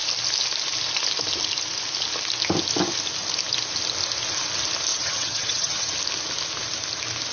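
Sliced onions sizzling and crackling in hot oil in a pan as they are stirred with a spatula, with two short knocks about two and a half seconds in.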